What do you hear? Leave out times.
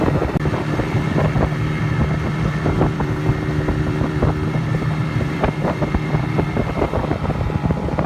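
Motorboat engine running steadily under way, a constant low hum over the rush of wind and water.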